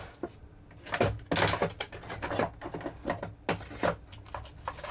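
Hand tools and small parts being moved about and knocked together on a workbench while searching for a pair of snips: a string of irregular clicks and clacks, loudest in a cluster about one and a half seconds in.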